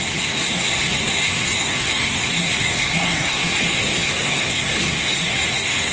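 Lathe running with its single-point tool taking a facing cut across a large spinning metal disc: a steady machining hiss over the low hum of the machine, even in level throughout.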